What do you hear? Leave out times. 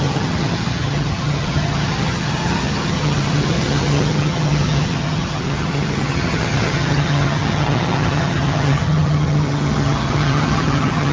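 A fire ladder truck's Detroit Diesel engine idling, its pitch shifting up and down a little.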